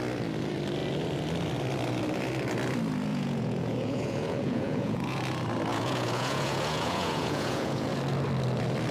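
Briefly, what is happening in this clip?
Dirt bike engines running and revving up and down repeatedly as the bikes push through mud.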